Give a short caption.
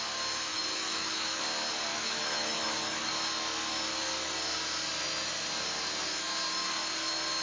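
Esky King electric RC helicopter hovering: a steady whine of the motor and spinning rotors, its pitch wavering slightly as it holds in place.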